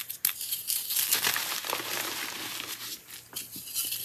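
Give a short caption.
Pressed gym chalk being crushed and crumbled by hand.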